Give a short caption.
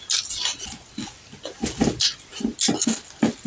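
Close-up eating noises: fingers working rice and fried fish on a plate, with chewing and lip smacks.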